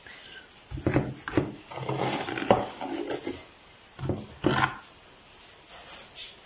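Handling noises in a kitchen: rubbing and scraping at the counter, in a long stretch starting about half a second in and a shorter burst about four seconds in.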